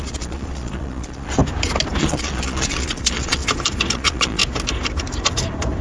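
Screwdriver tip ticking and scraping against the small breaker-point screws and plate inside an open ignition distributor: light metallic clicks, scattered at first and much busier from about halfway.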